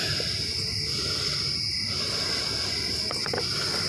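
Crickets trilling steadily in the background, with a few light clicks near the end as the plastic mating nuc is handled.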